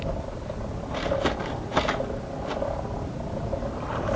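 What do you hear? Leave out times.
Wind rumbling on the microphone over choppy water, with a few light clicks and knocks scattered through it.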